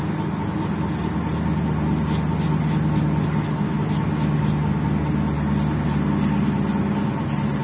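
Steady low mechanical hum with a faint hiss, holding level throughout, with a few faint soft ticks over it.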